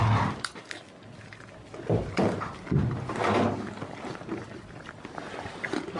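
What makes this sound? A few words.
goat pen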